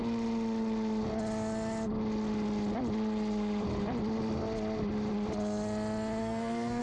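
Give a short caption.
2009 Suzuki GSX-R1000's inline-four through a Two Brothers M2 carbon slip-on exhaust, heard right at the muffler with wind rush on the microphone. It holds a steady high note while cruising.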